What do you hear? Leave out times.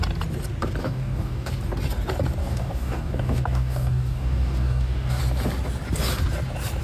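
Rubbing and scraping handling noise over a steady low rumble.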